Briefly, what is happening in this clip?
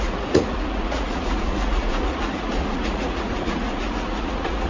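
Steady rubbing on a leather shoe during polishing, with a few light clicks.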